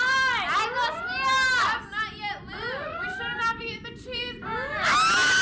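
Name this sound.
screaming, explosion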